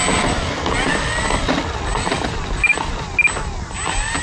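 The brushless electric motor and 12x7.5 propeller of an FMS Ranger 1.8m RC plane whir as it taxis away, the pitch gliding up and down with the throttle. Near the middle there are two short high beeps about half a second apart.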